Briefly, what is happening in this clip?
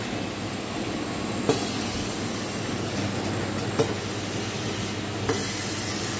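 Shrink wrapping machine running with a steady low hum and mechanical rattle from the heat shrink tunnel and its wire-mesh chain conveyor.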